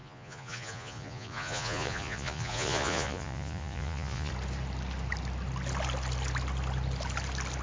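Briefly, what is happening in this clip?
Water splashing in bursts as a hooked catfish is hauled in on a handline and thrashes at the surface, over a steady low rumble.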